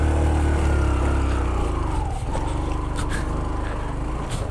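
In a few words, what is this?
motorcycle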